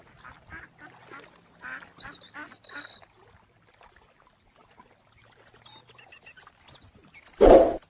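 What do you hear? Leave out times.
Mostly very quiet, with faint high chirps now and then.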